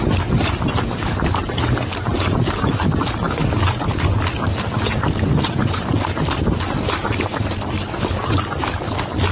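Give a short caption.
Pack burro's hooves on a dirt and gravel road at a walk, a quick, irregular run of clip-clop steps heard close up from a camera on its pack saddle.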